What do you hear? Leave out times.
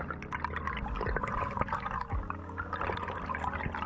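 Underwater sound on a diver's camera: muffled water movement and bubbling, with dense crackling clicks throughout and a low steady hum underneath.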